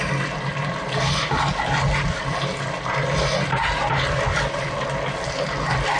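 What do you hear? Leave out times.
Kitchen knife slicing through a roasted duck breast, with a few sharp knocks as the blade meets a plastic cutting board, over a steady low background hum.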